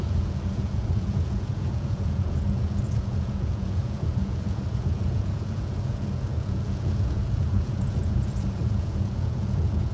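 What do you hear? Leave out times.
Car interior road noise while driving on a wet road: a steady low rumble of engine and tyres, with a couple of brief clicks.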